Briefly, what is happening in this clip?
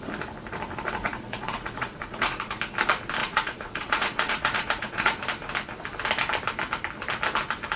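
Sulphate poured from its bag into a red-topped plastic container.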